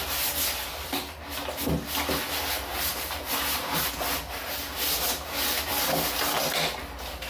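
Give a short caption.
Rubber-gloved hands scrubbing soapy lather around the inside and rim of a plastic garbage can: a continuous rasping rub with a few brief breaks.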